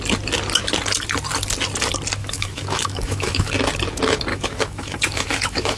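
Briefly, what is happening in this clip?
Close-miked chewing and crunching of roast suckling pig, with many irregular bites and crunches from two eaters. A faint steady low hum lies underneath.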